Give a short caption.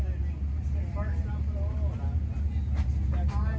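A steady low rumble with faint voices talking over it.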